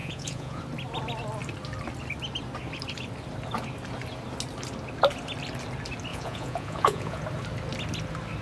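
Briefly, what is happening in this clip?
A flock of ducklings peeping in short, scattered calls over a steady low hum.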